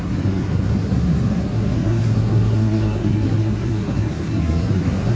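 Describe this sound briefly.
Steady low rumble of road traffic, engine drone rising and falling slightly as vehicles pass.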